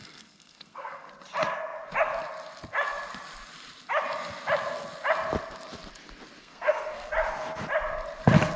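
Dog whining in short, high yelps, about ten of them in quick bunches, each call starting sharply and fading away.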